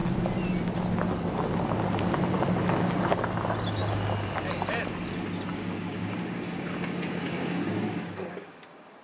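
Truck engine running steadily as the truck drives slowly up the gravel track, with small crunches and clicks from the tyres on the gravel. The sound falls away to quiet about a second and a half before the end.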